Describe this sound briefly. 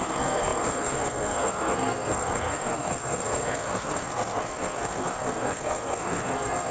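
Pillar drilling machine running steadily.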